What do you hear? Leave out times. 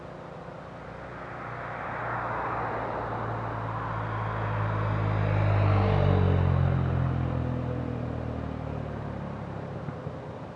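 A pickup truck passing on the road.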